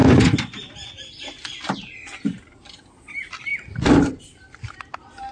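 Two loud thumps about four seconds apart as the boot of a Maruti Suzuki Vitara Brezza is shut: first the boot floor board dropped back over the spare wheel, then the tailgate slammed closed. Birds chirp in between.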